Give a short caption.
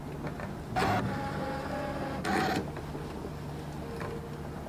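Brother ScanNCut DX cutting machine half-cutting heat transfer vinyl: its motors whir as the blade carriage and mat move.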